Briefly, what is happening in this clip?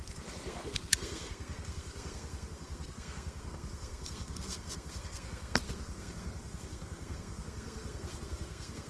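An engine running steadily at an even low pulse.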